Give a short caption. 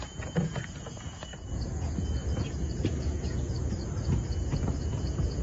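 Footsteps on a dirt forest trail strewn with dry leaves: irregular steps, scuffs and leaf crunches.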